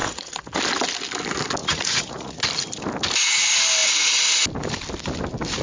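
Irregular knocks, cracks and crunching as a miniature concrete-and-brick model wall and its rubble are broken apart. About three and a half seconds in, an angle grinder cuts for a little over a second with a steady high whine and hiss, then the crunching of rubble resumes.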